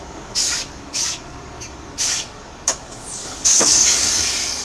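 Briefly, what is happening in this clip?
City bus pneumatic system letting out air: a few short hisses and a click.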